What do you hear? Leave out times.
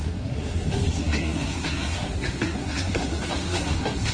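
Covered hopper cars of a Union Pacific freight train rolling past: a steady rumble of steel wheels on rail with rapid clickety-clack over the joints and crossing, and a few short high squeaks from the wheels.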